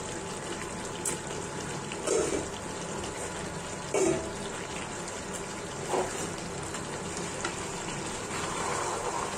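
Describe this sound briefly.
Chicken and potato curry sizzling in a steel kadai on a gas burner, with a steel ladle stirring and clinking sharply against the pan a dozen or so times.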